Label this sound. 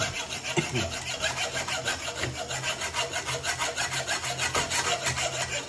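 hacksaw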